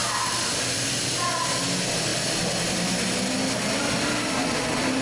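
Tokyo Metro 07 series subway train pulling away from a station, heard inside the car: steady running noise with a low motor whine that climbs in pitch as the train accelerates.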